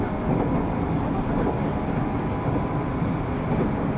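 JR East 205 series (600 subseries) commuter electric train heard from inside the car while running between stations: a steady rumble of the wheels on the rails.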